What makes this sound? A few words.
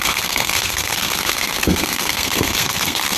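firework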